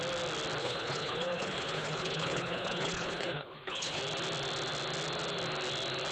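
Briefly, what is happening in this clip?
Quadrone X HD quadcopter's electric motors and propellers buzzing, heard through its own onboard camera, the pitch wavering up and down with the throttle.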